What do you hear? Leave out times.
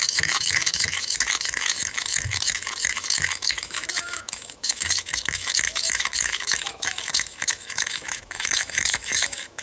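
Small plastic spatula scraping and stirring powdered candy mix in a small plastic bowl.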